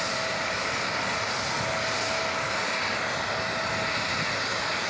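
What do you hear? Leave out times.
Steady whine and rush of an aircraft turbine running continuously, with a few held tones and no change in pitch.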